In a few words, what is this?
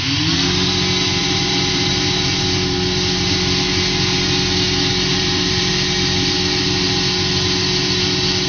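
jointer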